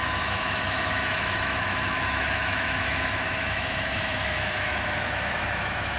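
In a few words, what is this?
engine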